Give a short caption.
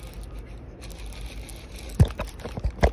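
Wind rumbling on the microphone, with scattered sharp knocks and clicks from handling the spinning rod and reel while fighting a hooked spotted bay bass.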